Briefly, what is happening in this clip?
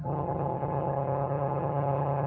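BNSF diesel freight train's multi-note air horn sounding a short blast.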